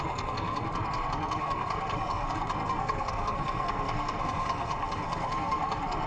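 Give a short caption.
The engine of a small motorized outrigger fishing boat (bangka) running steadily under way, with water rushing past the hull.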